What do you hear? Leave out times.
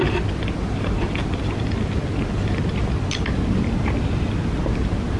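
Close-miked chewing of pizza crust with the mouth closed.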